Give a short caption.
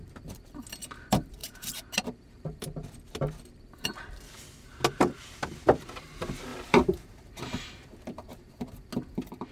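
Metal blade scraping and picking at cured marine sealant around a plastic thru-hull fitting: irregular clicks and short scrapes.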